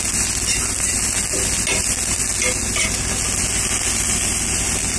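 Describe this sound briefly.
Small whole prawns frying in oil in a black pan: a steady sizzle, with the scrapes and taps of a metal spatula stirring them.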